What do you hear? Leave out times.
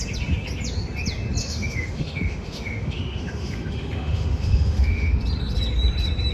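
Many small birds chirping and trilling in the park trees, over a steady low rumble of city traffic.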